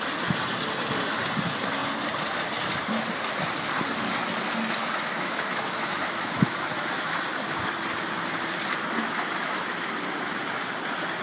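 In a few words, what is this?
fountain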